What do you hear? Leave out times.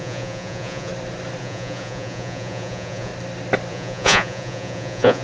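A steady low hum.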